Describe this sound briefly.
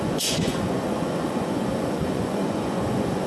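Steady roar of a glassblowing furnace's burner, with occasional sharp clinks of metal tools and pipe against steel.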